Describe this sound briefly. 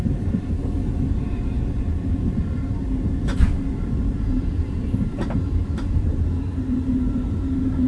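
Moving passenger train coach heard from inside: steady low rumble of the running gear on the track, with a steady hum.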